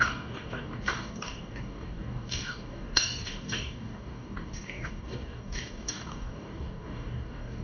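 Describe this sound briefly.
A person eating a spicy noodle stew with chopsticks.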